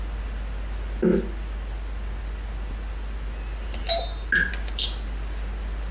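Computer mouse clicks: one click about half a second in, then a quick cluster of three or four clicks about three and a half to four and a half seconds in.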